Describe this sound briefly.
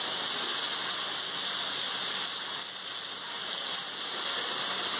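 Washed sunsunia (water clover) greens sizzling in hot mustard oil in an aluminium kadai: a steady hiss.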